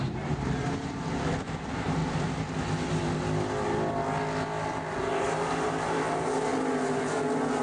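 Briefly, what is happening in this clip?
Several dirt-track modified race car engines running together as the cars circle the oval, their tones rising and falling slowly as they pass.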